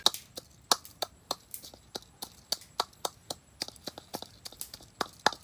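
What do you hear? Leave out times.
Chillies being pounded in a coconut-shell bowl with the butt of a machete handle.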